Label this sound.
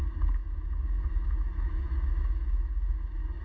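bicycle ride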